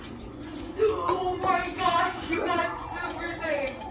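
Indoor chatter: people talking, starting about a second in after a quieter first second.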